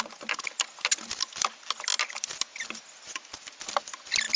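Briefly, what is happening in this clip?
Someone moving about on a plywood floor, picking up and handling tools and timber: a scatter of irregular sharp clicks and light knocks.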